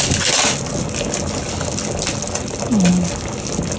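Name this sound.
plastic packaging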